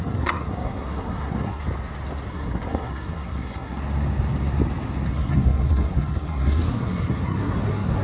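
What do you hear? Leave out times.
1979 Ford F600 truck engine running.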